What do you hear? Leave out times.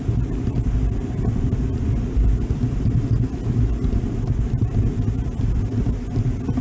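Low rumbling with irregular knocks from a model train carrying the camera as it runs along the layout's track, its wheels and motor vibration carried straight into the microphone.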